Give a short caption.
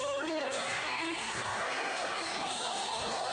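Basketball being dribbled on a hardwood gym floor during play, under indistinct shouts from players and spectators, all echoing in a large gymnasium.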